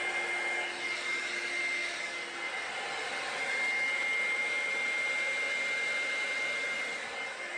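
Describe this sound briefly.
Handheld hair dryer running steadily, blowing wet acrylic pour paint across a canvas: rushing air with a constant high whine.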